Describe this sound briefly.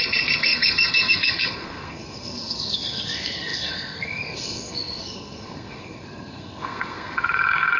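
Woodland birdsong with scattered chirps and warbles. Three loud calls stand out.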